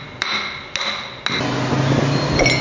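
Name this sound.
hammer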